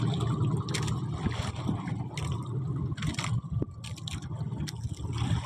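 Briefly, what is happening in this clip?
Steady low rumble and rushing noise aboard a small fishing boat at sea, with frequent short knocks and clicks throughout.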